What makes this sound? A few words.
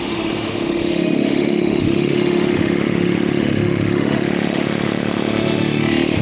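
ATV engine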